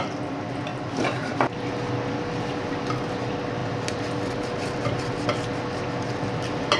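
Kitchen knife sawing through the hard, darkened skin of an air-fried smoked pork hock, with a steady crackling crunch and a few sharper crunches and scrapes of knife and fork. The skin sounds very crisp but is hard to eat, which the cook puts down to not having pricked it before air-frying.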